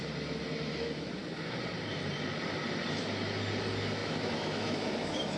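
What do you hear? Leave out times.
Ambient soundtrack.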